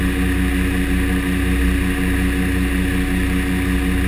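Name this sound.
turboprop engine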